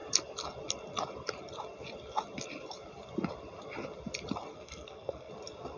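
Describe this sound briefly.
A person chewing and crunching mouthfuls of rice with raw vegetables such as petai beans and leunca berries, eaten by hand, with sharp crunchy clicks at irregular intervals throughout.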